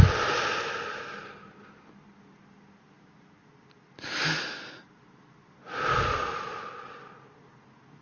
Breathing Sighs
Sigh, Breathing, Groaning